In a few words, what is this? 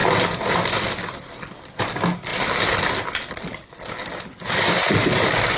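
snack wrapper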